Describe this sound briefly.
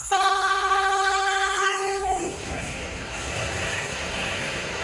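EP07 electric locomotive and its passenger coaches approaching and passing at speed: a rising rush with a high-pitched hiss.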